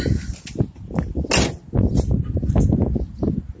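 Handling noise and wind rumble on a handheld phone microphone while walking on parking-lot asphalt, with scattered light clicks and one sharp knock about one and a half seconds in.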